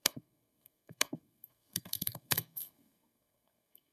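Clicking of a computer mouse and keyboard: a few single clicks in the first second and a half, then a quick run of clicks around the two-second mark, and one faint click near the end.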